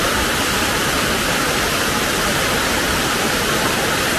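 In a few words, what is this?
rushing water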